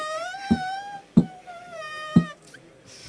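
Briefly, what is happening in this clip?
Helium balloon squealing as gas is let out through its stretched neck: three long, steady high-pitched squeals with short clicks between them. The last one starts higher and slides down in pitch.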